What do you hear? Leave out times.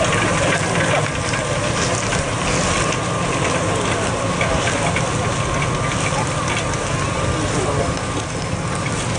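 Tractor engine working under load, pulling a heavy disc cultivator through stubble, with the rattle and scrape of the discs and tines in the soil.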